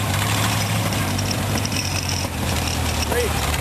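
Rat rod's open-exhaust engine running at a steady low note as the car drives, with road and wind noise. A brief voice-like call sounds near the end.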